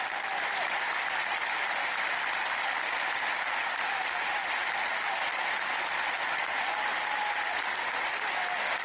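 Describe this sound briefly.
A large stadium crowd applauding steadily, thousands of hands clapping at once in a dense, even roar of claps.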